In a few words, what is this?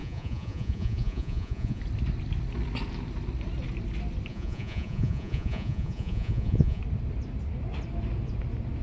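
wind and rain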